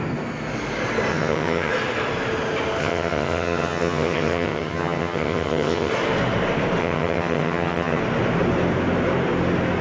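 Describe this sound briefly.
Poyatos Novabloc concrete block machine running through a production cycle. Loud continuous mechanical clatter.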